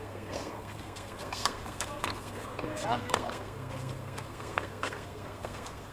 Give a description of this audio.
Sounds of the Bernardinai garden tennis court during busy hours. Recorded with ZOOM H5.